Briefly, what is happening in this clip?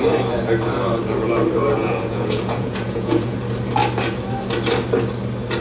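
An old film soundtrack heard through a television's speaker.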